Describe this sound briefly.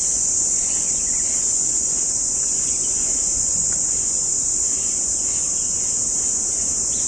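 Dense insect chorus: a steady, high-pitched shrill drone that holds without a break.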